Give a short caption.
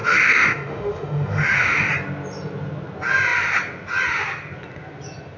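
A crow cawing.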